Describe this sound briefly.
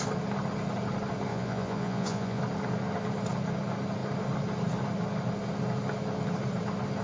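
Steady low hum of a kitchen appliance running, with scattered light clinks of cooking utensils against a pot and a ceramic bowl.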